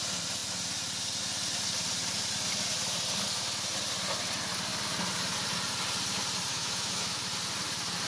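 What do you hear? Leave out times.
Crop Doctor multicrop thresher shelling maize cobs, belt-driven by a small stationary engine running steadily, with a constant hissing rattle over the engine's note.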